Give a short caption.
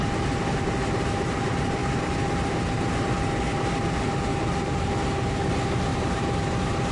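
Diesel locomotive engine idling: a steady, unchanging low rumble with a constant whine on top.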